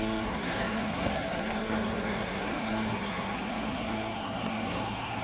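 Off-road trial 4x4's engine running at a steady speed, with a couple of light knocks.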